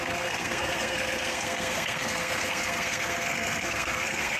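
Ajax self-loading concrete mixer running steadily while wet concrete pours down its chute into a rebar-caged footing, a gritty pouring noise over the engine's steady hum.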